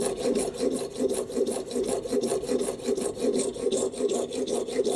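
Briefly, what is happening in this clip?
A lathe spinning down to a stop.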